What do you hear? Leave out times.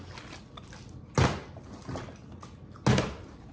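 Plastic water bottle being flipped and landing on a kitchen countertop: about five dull thunks at uneven intervals.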